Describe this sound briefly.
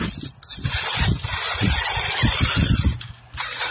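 Cheap 1/10-scale RC rock crawler stuck in a hole, its small electric motor running and its tyres spinning in loose dirt, throwing grit in hissing spurts.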